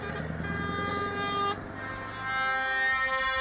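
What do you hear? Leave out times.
Lorry air horns sounding one after another.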